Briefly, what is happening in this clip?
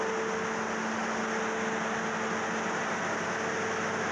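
Corn dryer plant machinery running.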